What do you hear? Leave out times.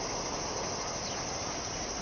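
Evening insect chorus in grassland: a steady, high, unbroken trilling, with a few faint short chirps over it.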